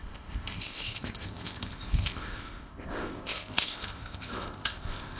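Steel tape measure being drawn out and handled, with scattered light clicks and scrapes over a low rumble.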